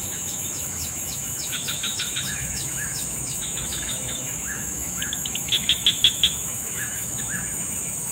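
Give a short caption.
Swamp-side insect chorus: a steady high-pitched insect drone.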